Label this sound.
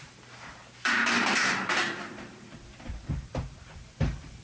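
bang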